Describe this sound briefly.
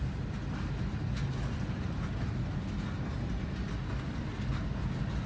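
Freight train of covered hopper cars rolling past at a grade crossing, heard from inside a car as a steady low rumble with a few faint clicks.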